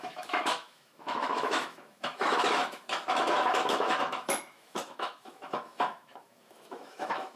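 Wooden toy pieces clattering and knocking as a baby handles a wooden activity cube, in irregular bursts with a longer stretch of rattling about one and a half to three and a half seconds in.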